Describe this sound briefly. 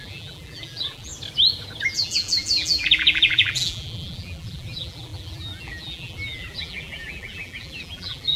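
Common nightingale singing: varied phrases separated by short pauses, mixing rapid runs of repeated notes, trills and pure whistled notes.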